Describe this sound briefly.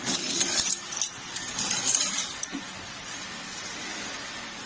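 HYTW 340 conveyor meat cutter running steadily.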